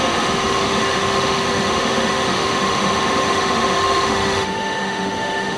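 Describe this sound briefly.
A steady motor hum.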